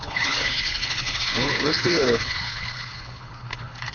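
Toy remote-control monster truck's electric motor whining, spinning up quickly and then winding down over about three seconds.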